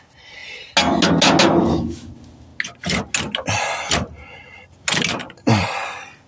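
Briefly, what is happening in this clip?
Hand socket ratchet on a long extension clicking in repeated bursts, with short pauses, as fasteners on a truck's in-tank fuel pump assembly are worked loose.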